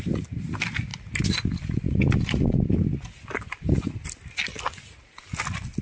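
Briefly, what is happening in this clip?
Footsteps crunching on loose river pebbles, with scattered sharp clicks of stone on stone.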